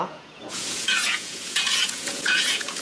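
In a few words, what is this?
stir-frying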